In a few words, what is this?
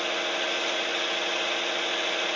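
milling machine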